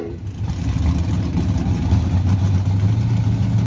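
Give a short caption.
Drag-race car engines revving hard, the pitch climbing and falling.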